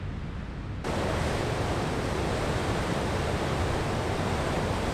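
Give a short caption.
Glacier-fed mountain creek cascading over granite boulders.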